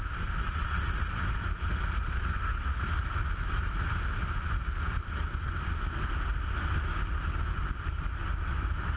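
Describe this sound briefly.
Motorcycle cruising at a steady road speed: a steady engine drone mixed with loud wind rush on a bike-mounted action camera.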